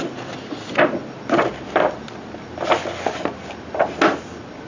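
Paper being handled as a magazine's pages are turned: a string of short, sharp rustles and taps, about eight in all, the loudest a little past four seconds in.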